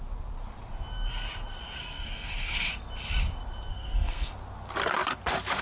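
Axial SCX24 micro RC crawler's small electric motor and gears whining in two spurts as it drives up onto a rock, then several loud hard clatters in about a second near the end as the truck drops and tumbles off the rock.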